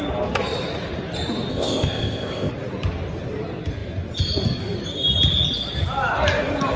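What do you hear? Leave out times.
Indistinct voices echoing in a large gymnasium.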